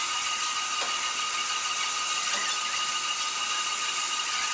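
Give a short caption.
Horizontal band sawmill running, its blade sawing through a large squared timber block: a steady high whine over an even sawing hiss.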